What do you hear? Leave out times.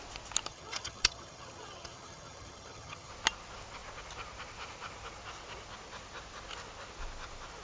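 Three-day-old puppy suckling hard.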